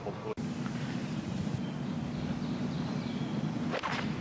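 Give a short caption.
A golf club striking the ball on a full fairway shot.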